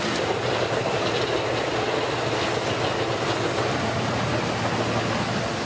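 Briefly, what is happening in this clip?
Albach Diamant 2000 self-propelled wood chipper running under load, its engine working steadily while a whole tree trunk is pulled through the feed rollers and chipped.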